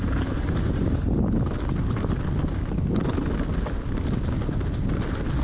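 Mountain bike rolling fast over rocky dirt singletrack: tyres crunching on stones and the bike rattling over the bumps, under steady wind buffeting on the camera microphone.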